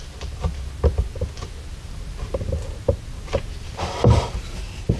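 Wooden boards and small hand tools being handled on a workbench: scattered light clicks and knocks, with one loud wooden knock about four seconds in.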